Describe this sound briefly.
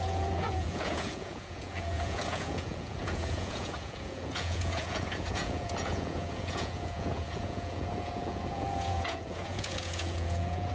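Diesel engines of a skid-steer loader and a garbage truck running with a steady drone and a high whine, while branches and palm fronds crack and snap as they are tipped and crushed into the truck's rear hopper.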